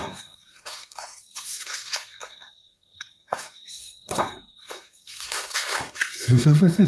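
Pages of a large hardcover photobook being turned by hand: a run of paper rustles and swishes as the pages flip over. Near the end comes a short, louder burst of a person's voice.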